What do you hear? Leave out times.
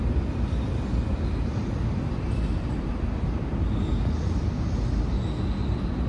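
Steady low rumbling outdoor background noise.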